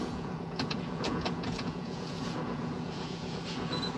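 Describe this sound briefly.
A vehicle engine running steadily.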